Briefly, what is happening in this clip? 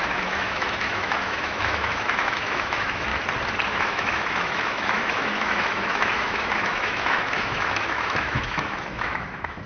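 Concert audience applauding.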